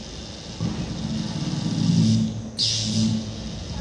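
Low electrical hum from high-voltage equipment powering up. It comes in about a second in, breaks near three seconds for a short hiss, then hums again briefly.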